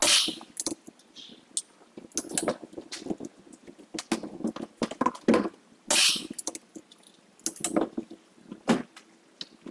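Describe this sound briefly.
BRK Ghost PCP air rifle firing, each shot a sharp crack.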